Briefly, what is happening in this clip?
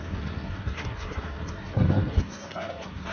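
A Belgian Malinois whining faintly during heelwork.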